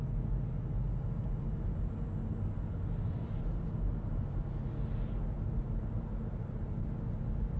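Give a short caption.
Road and engine noise inside a moving car's cabin: a steady low rumble of tyres and engine, with a few faint swishes of traffic going by.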